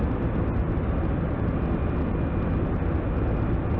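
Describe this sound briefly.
ASA-Lift self-propelled carrot harvester running, heard close to its chain elevator and rollers: a loud, steady engine drone under a dense mechanical rattle of the conveyors carrying carrots.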